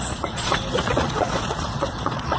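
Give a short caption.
Bantam chickens clucking softly while they peck and tear at a pile of freshly pulled grass.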